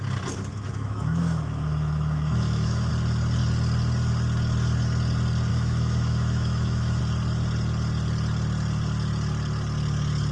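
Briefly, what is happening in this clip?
A vehicle engine running steadily with a low drone.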